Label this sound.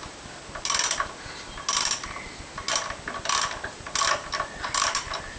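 ratchet wrench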